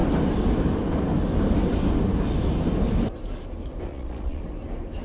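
Kyiv Metro train running, heard from inside the carriage: a loud rumble of the wheels on the rails that drops suddenly in level about three seconds in.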